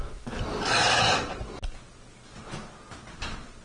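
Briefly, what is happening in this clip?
Footsteps and handling thumps going down carpeted stairs.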